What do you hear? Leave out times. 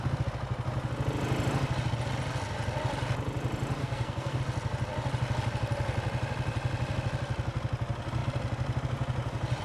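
Motorcycle engine running steadily as the bike is ridden along.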